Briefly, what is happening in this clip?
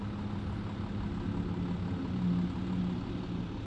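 A steady low engine drone from a motor vehicle running.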